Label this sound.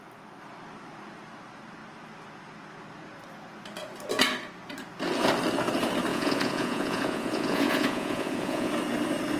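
food processor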